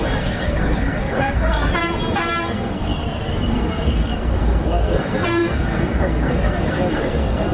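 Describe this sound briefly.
A large outdoor crowd of marchers, many voices shouting and chattering at once.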